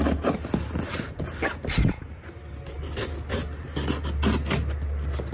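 A cardboard shipping box being handled and cut open: cardboard rubbing and scraping, a thump about two seconds in, and a box cutter drawn along the packing tape.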